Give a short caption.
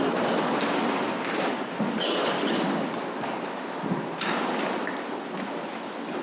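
People shuffling and moving about, with footsteps and a few small knocks and clicks.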